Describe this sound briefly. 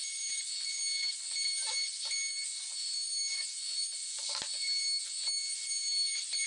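Compact trim router running at high speed with a high-pitched whine over a cutting hiss as its bit is run along the edges of a curved wooden workpiece.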